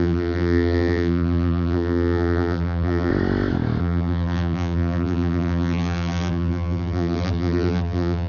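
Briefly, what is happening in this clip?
Pit bike engine under hard riding on a rough, muddy motocross track, its pitch rising and falling again and again as the throttle is worked and the gears change.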